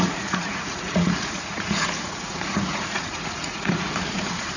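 Okra stew with palm oil, crab and dried fish sizzling in a pot while a wooden spoon stirs it, with a few sharp knocks of the spoon against the pot.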